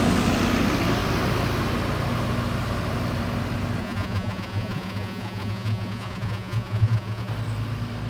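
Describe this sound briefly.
A narrow-gauge forest railway train passing at close range: the passenger cars roll by with a few wheel clicks.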